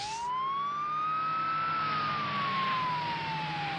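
Police vehicle siren wailing in a single slow cycle: the pitch rises for about two seconds, then falls slowly, over a steady low hum.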